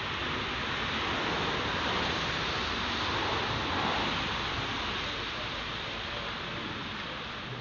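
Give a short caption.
Steady outdoor wind noise with faint background voices.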